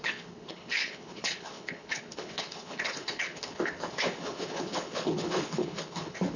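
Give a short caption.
A Boston terrier in an epileptic seizure.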